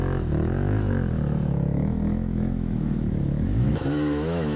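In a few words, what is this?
dirt bike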